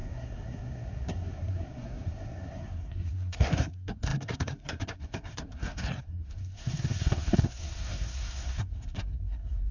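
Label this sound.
butane torch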